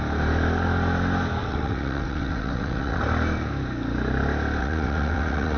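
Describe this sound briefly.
ATV engine running under way.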